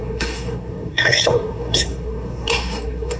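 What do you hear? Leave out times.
A spoon scooping thick Greek yogurt from a plastic tub and tapping and scraping against a glass Mason jar.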